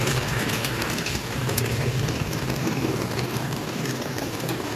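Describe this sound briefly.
0 gauge tinplate model trains, among them a spirit-fired Bing live steam locomotive, running on metal track.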